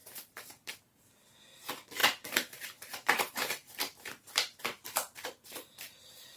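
A deck of oracle cards being shuffled by hand: a faint, irregular run of short card snaps and flicks, densest from about one and a half seconds in.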